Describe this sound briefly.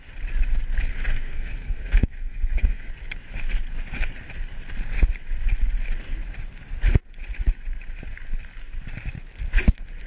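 Giant Reign full-suspension mountain bike descending a dirt trail at speed: tyres running over the dirt with the frame and parts rattling, wind buffeting the microphone, and several sharp knocks as the bike hits bumps.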